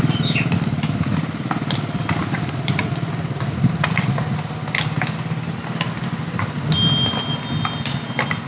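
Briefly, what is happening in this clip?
Field hockey sticks striking balls, heard from across the pitch as scattered, irregular sharp clacks.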